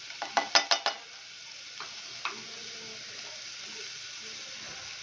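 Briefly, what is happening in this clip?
Chopped onions sautéing in hot oil with a steady sizzle, while a wooden spatula stirs and knocks against the pot.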